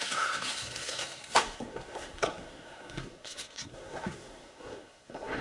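Plastic anti-static bag crinkling and rustling as a motherboard is slid out of it, with a sharp knock right at the start and several louder crackles along the way.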